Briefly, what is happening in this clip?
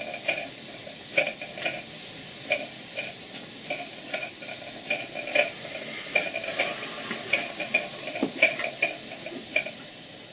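Two live-steam model engines, a Cotswold Heritage Cyclops engine and a beam engine, running on steam.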